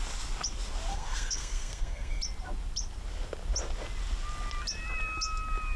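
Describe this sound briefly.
Distant elk calling in the rut.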